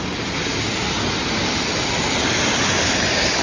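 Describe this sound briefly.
Street traffic: vehicles passing one after another in slow swells over a steady low rumble.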